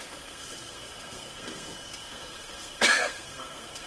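A single short, loud cough about three seconds in, over a steady hiss with a thin high whine from the courtroom microphone feed.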